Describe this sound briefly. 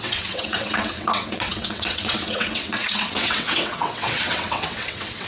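Water splashing and running in a plastic basin.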